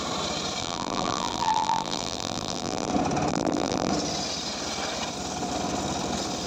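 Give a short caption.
Homemade circular saw bench ripping trembesi (rain tree) timber: the spinning blade cuts continuously through boards and a bark-edged slab, the tone shifting several times as each piece is fed through.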